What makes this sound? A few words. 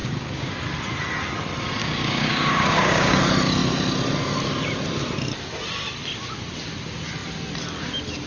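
goose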